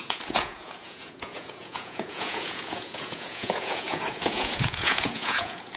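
Knife blade slitting the packing tape along a cardboard box's seam with a run of scraping and crackling, then the cardboard flaps being pulled open with rustling and crinkling of plastic wrap.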